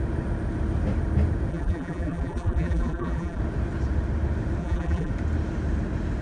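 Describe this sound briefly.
JR East KiHa 110 series diesel railcar heard from inside the passenger cabin: a steady low rumble of engine and wheels on rail, with a few scattered sharp clicks.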